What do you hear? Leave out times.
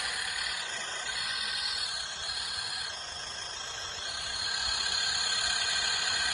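Radio-controlled scale Massey Ferguson 185 tractor running with its front blade down.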